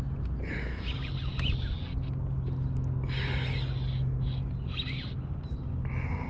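Birds calling in four short bouts of chirps and gliding notes over a steady low hum.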